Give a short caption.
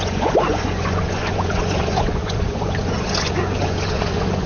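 Boat engine running steadily at idle.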